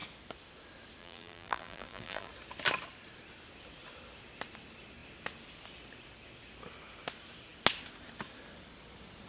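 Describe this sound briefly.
Hatchet chopping and splitting cedar into small pieces.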